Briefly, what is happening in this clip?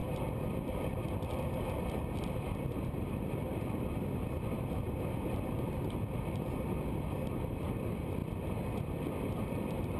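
Steady, loud wind noise on a GoPro's microphone while riding a road bike at race speed.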